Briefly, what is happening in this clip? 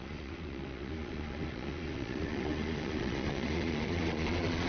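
Diesel-hauled passenger train of Class 37 and Class 50 locomotives passing close by. It builds to a loud peak as the locomotive goes by and swells again later as the coaches roll past.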